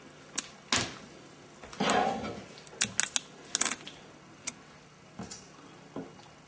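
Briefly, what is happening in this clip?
A spoon clinking and scraping against a frying pan and a ceramic bowl as rice and chicken are served out.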